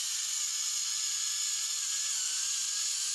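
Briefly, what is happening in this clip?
Small electric motor of a homemade wired toy tractor whining steadily as it drives, the pitch wavering slightly.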